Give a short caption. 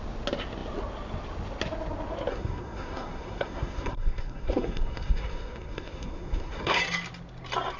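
Cookware clatter: a quick run of about a dozen sharp clicks as a spice jar is tapped over a pot of rice.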